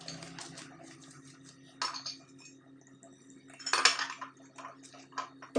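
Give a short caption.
Dishes and cutlery clattering and clinking against each other and the stainless steel sink while being washed by hand, in irregular knocks.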